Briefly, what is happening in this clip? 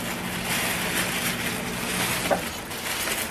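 Thin disposable plastic food-prep gloves rustling and crinkling as they are pulled from their bag and worked onto the hands.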